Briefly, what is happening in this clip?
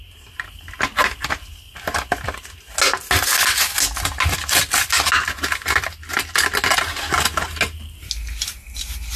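Hot Wheels blister-card packaging being torn open and crinkled by hand. A few sharp clicks come first.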